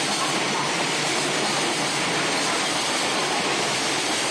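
Container freight train's flat wagons rolling past: a steady rushing noise of steel wheels on rail, with no distinct clacking beat.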